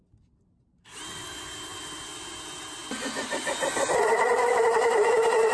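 Cordless drill spinning a hole saw, starting about a second in. Around three seconds in the saw bites into an OSB subfloor, and the motor runs louder and slightly lower under the load of the cut.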